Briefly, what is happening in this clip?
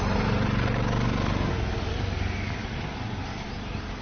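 Road traffic.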